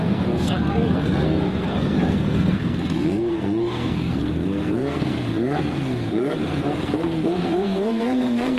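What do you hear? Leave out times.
Two modified all-wheel-drive turbo street cars revving hard.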